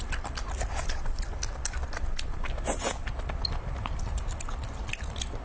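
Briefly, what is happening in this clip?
Close-miked chewing with many quick wet mouth clicks, and three brief louder noisy swishes.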